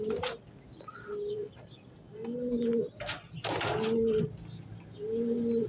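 Domestic fancy pigeons cooing, a low coo repeated about six times, roughly one every second and a half. A burst of wing flapping, the loudest sound, comes a little past the middle.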